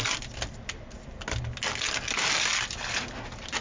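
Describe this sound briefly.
Trading-card packs being torn open and their wrappers crinkled, with cards flicked and shuffled in the hands.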